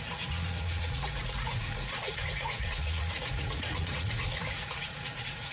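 A fork stirring eggs, making a quick, irregular run of scrapes and clicks against the dish.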